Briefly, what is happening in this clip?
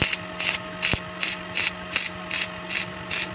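Stick welding on galvanized steel pipe.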